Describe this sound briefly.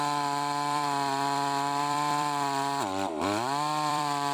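Tuned-up New West 588 two-stroke chainsaw cutting through a felled hardwood trunk, the engine running steadily under load.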